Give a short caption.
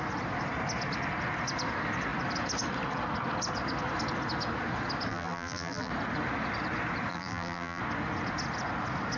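Steady outdoor background noise, like a distant traffic hum.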